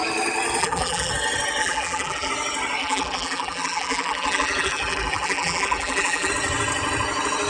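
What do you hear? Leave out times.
Radio-controlled scale dump truck driving through mud.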